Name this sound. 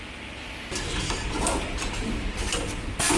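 wire processing machine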